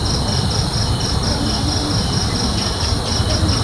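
A cricket chirping steadily in fast, even pulses, about five or six a second.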